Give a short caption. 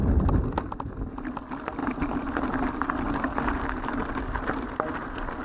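Mountain bike rolling over a rough gravel track: a constant rattle and clatter of stones and the bike's parts, heard through a handlebar-mounted camera.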